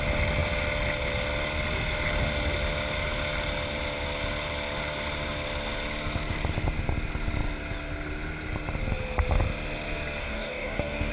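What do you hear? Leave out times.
Small outboard motor running steadily on an inflatable boat under way, with water rushing along the hull.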